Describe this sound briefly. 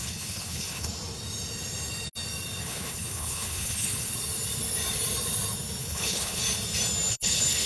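Double-stack intermodal freight train rolling past: a steady rumble of wheels on the rails, with thin, high-pitched wheel squeal over it.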